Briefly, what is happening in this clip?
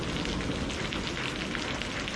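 Steady rain falling on surfaces, a continuous hiss dotted with the sharp ticks of individual drops.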